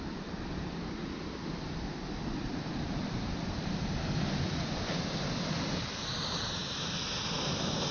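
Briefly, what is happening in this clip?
Waterfall.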